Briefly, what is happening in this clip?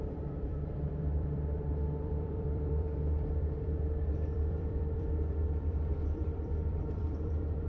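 New Flyer C40LFR compressed-natural-gas transit bus running, heard from inside the passenger cabin: a steady low engine rumble with a steady mid-pitched whine over it and a few faint rattles.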